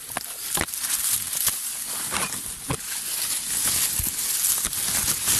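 Pushing through dense undergrowth: leaves and branches brushing and swishing past, with dry leaves and twigs crackling and snapping in irregular sharp clicks.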